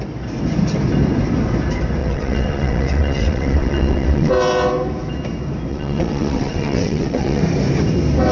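Freight train rolling past: the rumble of a trailing diesel locomotive gives way to hopper cars clattering over the rail joints. A multi-note locomotive horn sounds a short blast about halfway through and a shorter one near the end.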